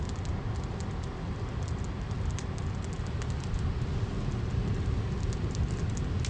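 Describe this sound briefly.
Wood campfire crackling with scattered sharp pops and snaps, over a steady low rumble of wind on the microphone.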